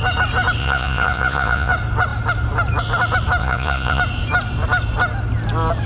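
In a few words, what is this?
goose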